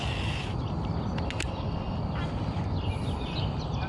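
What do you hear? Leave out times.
Small birds chirping over a steady low rumble of wind on the microphone.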